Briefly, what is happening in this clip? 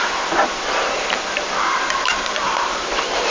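Light, irregular clicks and snaps of a loom-band hook and rubber bands on the pegs of a plastic loom as the bands are hooked up and over.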